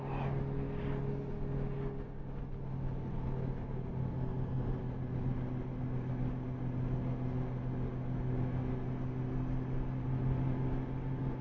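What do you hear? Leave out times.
Honda Gold Wing touring motorcycle cruising at highway speed: steady engine drone under wind and road noise.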